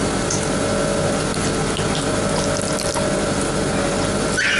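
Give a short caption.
Silicone basting brush dabbing and smearing sauce over roasted pork ears.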